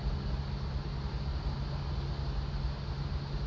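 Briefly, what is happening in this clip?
Steady engine drone and road noise inside a moving car's cabin, a low hum with a constant hiss of tyres and air, unchanging throughout.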